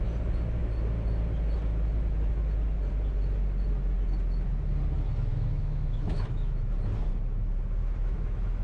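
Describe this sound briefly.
Hyundai-engined bus running on the road, heard from inside the cabin: a steady low engine rumble with road noise.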